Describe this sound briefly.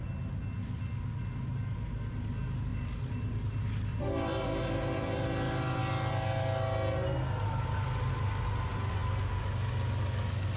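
Two GE Evolution-series (GEVO) diesel locomotives leading a freight train past a level crossing.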